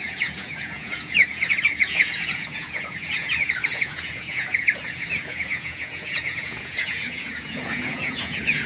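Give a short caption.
A flock of broiler chickens about three weeks old, cheeping and peeping without a break.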